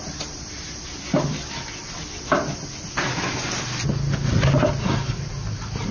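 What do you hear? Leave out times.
Kitchen knife cutting raw lamb and chopping bell peppers on wooden cutting boards: irregular knocks of the blade against the board, over a steady high-pitched background hiss.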